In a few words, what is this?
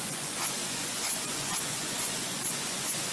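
pen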